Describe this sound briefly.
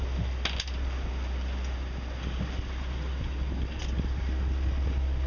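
Motorboat engine running steadily while the boat is under way, a continuous low drone mixed with wind and water noise.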